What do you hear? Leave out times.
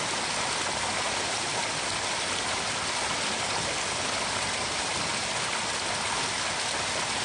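Steady, unchanging rush of running water flowing through a fish-farm trout pond.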